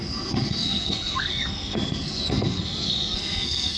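Fireworks display: shells bursting in sharp bangs at irregular intervals, several high whistles overlapping, each gliding slowly down in pitch.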